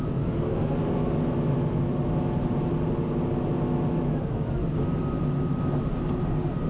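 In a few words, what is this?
tractor engine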